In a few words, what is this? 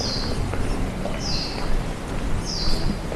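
bird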